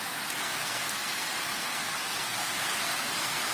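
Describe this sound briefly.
Heavy rain pouring steadily onto banana and papaya leaves.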